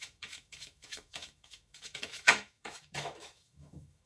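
A deck of tarot cards shuffled by hand: a quick run of short card slaps and riffles, about four a second, with one louder slap about two and a half seconds in.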